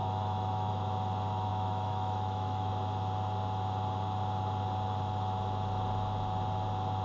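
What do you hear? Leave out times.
Metal lathe running steadily with a strong motor hum while a parting tool cuts through a bolt spinning in the chuck, parting off a threaded insert.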